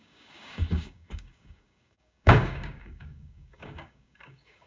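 A couple of dull thumps about a second in, then a bedroom door slams shut about two and a half seconds in, the loudest sound, followed by a few lighter knocks.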